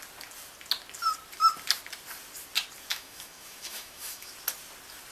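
Airedale puppy giving two short, high whimpering squeaks a little past a second in, while the litter nurses, with soft scattered clicks.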